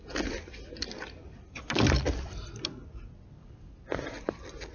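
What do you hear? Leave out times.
Coat fabric rustling and handling noise on the microphone, with scattered irregular clicks and knocks.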